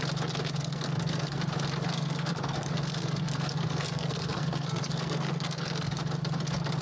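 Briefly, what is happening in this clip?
Heavy rain pelting the roof and windshield of a moving vehicle, heard from inside the cabin over a steady low drone of engine and road noise.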